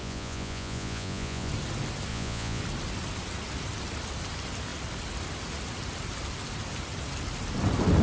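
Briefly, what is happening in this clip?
Steady rain falling on a wet surface, an even hiss.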